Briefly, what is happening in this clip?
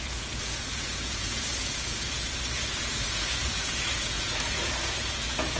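Skirt steak and sliced peppers sizzling on a stainless steel teppanyaki griddle, a steady frying hiss.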